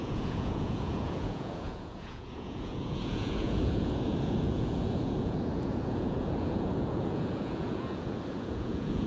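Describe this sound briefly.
Surf breaking and washing up the shore, swelling and easing, with wind buffeting the microphone.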